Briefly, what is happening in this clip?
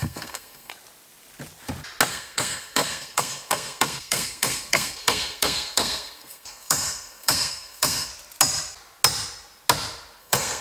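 Hammer blows on wood, driving nails into a timber frame.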